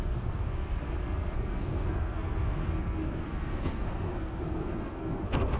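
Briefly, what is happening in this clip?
City street traffic heard from a moving bicycle: a steady rumble of passing vehicles, with a pitched hum of a vehicle going by early on, another later, and a few sharp clicks.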